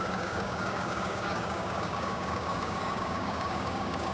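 Slow-moving classic-car engine rumbling steadily as an early-1960s Chevy II rolls past close by, with a whine that slowly drops in pitch.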